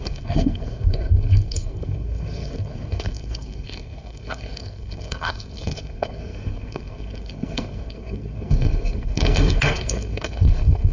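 Close-miked chewing of a handful of biryani rice and mutton, with short wet mouth clicks and smacks. The chewing grows louder and busier near the end.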